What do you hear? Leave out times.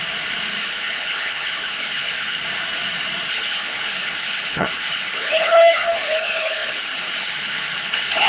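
Waterfall rushing steadily.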